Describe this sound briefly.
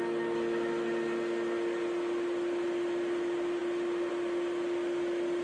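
Haas VF-4SS CNC mill cutting a circular pocket in 6061 aluminum under flood coolant: a steady spindle whine with a cutting tone that comes and goes in long stretches, over the hiss of coolant spray.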